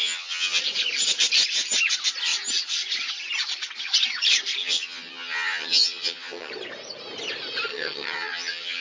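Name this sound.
budgerigar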